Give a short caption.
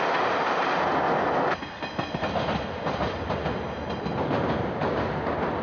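Diesel-hydraulic DE10 locomotive hauling two new railcars passing close by, its engine running under load and its wheels clattering over the rail joints, growing louder to a peak.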